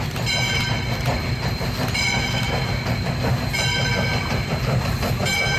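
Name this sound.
steam locomotive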